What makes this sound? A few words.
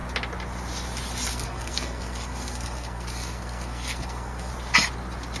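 background hum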